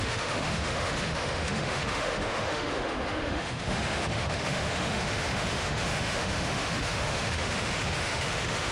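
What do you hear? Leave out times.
Rocket artillery firing a salvo: a continuous, very loud roar of rocket exhaust.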